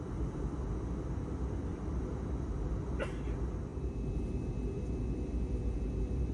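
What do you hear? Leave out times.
Cabin noise aboard an Airbus A320neo airliner in flight.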